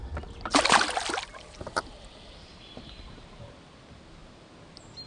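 A short splash of water about a second in, followed by a single sharp knock about a second later, over a low background hum.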